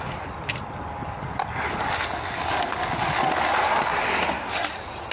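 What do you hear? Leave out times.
Skateboard wheels rolling on concrete, with sharp clacks of the board hitting the ground now and then.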